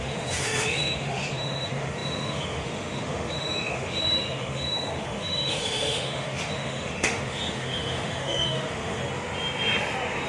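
Steady low background hum with an intermittent high, thin chirp or beep that repeats in short dashes, and one sharp snap about seven seconds in.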